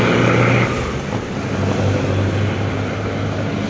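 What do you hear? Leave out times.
Scania R500 truck engine pulling away and driving past.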